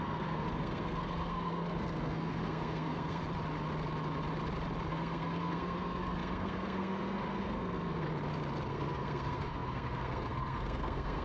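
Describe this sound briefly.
Mini ROK kart's 60cc two-stroke engine at racing speed, heard from on board, its note dropping and climbing as the kart brakes into and accelerates out of corners.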